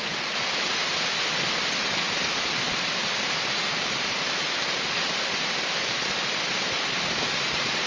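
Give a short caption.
Steady rain falling on trees and wet pavement: an even, unbroken hiss.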